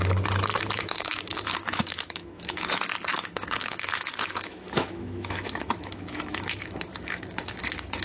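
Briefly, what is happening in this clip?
Paper-and-foil wrapper crinkling and tearing as it is peeled off a block of grey clay.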